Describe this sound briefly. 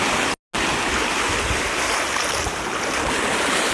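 Sea waves washing, with wind buffeting the microphone.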